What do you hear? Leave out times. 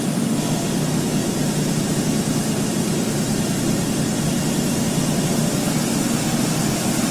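Wright Volvo Urban Eclipse (Volvo B7RLE) single-deck bus, heard from inside at the rear: a steady engine drone with its radiator cooling fan running.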